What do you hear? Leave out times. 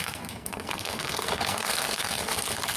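Kitchen handling noise.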